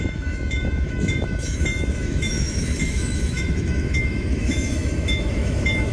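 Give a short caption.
Freight train tank cars rolling over a grade crossing.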